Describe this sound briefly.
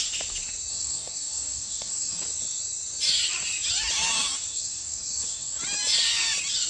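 Bats squabbling over a fruit, giving four bursts of high squealing calls that waver and fall in pitch, over a steady chirring chorus of night insects.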